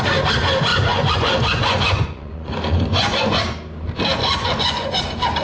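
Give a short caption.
Hacksaw cutting through the steel end of a spin-on fuel filter clamped in a vise: a fast, rasping metal-on-metal scrape, broken by two short pauses.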